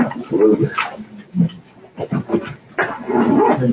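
Pages of a hymnal rustling and the book being handled as it is leafed through, with a few short, faint vocal sounds.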